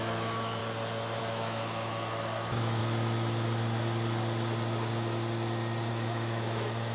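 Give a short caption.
Soukup Crafter timber-window machining centre running on a wooden workpiece: a steady motor hum over the noise of cutters in wood.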